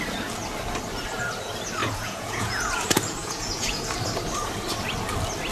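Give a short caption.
Outdoor ambience of an African forest clearing: scattered bird chirps and calls.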